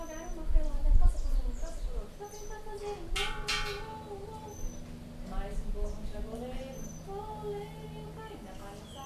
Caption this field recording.
Woman singing with her little baby